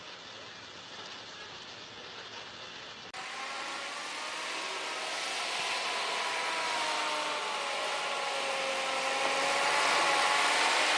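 Dump truck engine running under load, growing steadily louder as the truck approaches, with a droning whine that wavers slightly in pitch. It starts abruptly about three seconds in, after quieter outdoor noise.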